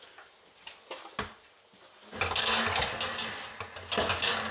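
Wooden loft ladder being hooked onto its hatch: a few light knocks of handling, then from about halfway a couple of seconds of metal hinge brackets scraping and rattling against the hatch brackets, with sharp metal clicks near the end as they seat.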